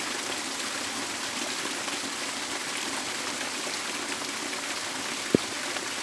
Cascade trail creek, lake Chabot reservoir - Cascade trail creek, lake Chabot reservoir
waterfall and creek on Cascade trail - leading trail to the lake Chabot